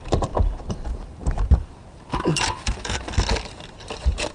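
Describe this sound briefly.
Irregular clicks and knocks from handling a rod and reel on a boat while a hooked bass is fought.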